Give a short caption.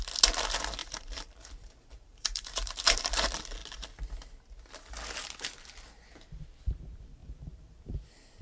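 2016 Panini Select football card-pack wrappers being torn open and crinkled by hand.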